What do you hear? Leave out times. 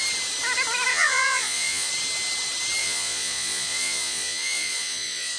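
Handheld rotary tool with a small sanding drum spinning at high speed with a steady high whine while it grinds the filter screen off the tip of a Subaru STI side-feed fuel injector.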